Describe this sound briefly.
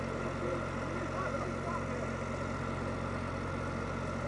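Engine idling steadily with a constant low hum, with faint crowd voices over it and a few short knocks.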